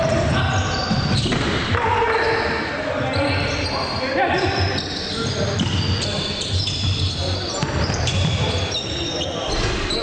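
Live basketball game sound in a gym: a ball bouncing on the hardwood court amid players' voices, all echoing in the large hall.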